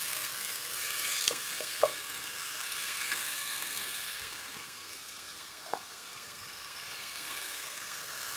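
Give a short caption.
Onion and garlic sizzling in hot vegetable oil in a pot, stirred with a wooden spoon that now and then knocks sharply against the pot.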